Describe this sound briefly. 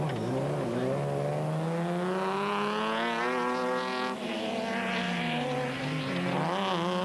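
Off-road race trucks' engines revving as a line of vehicles drives past one after another, the pitch climbing and falling again and again as they work through the gears.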